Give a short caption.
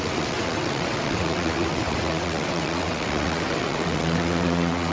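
Bombardier Dash 8 Q300 turboprop taking off: its two engines and propellers drone at takeoff power.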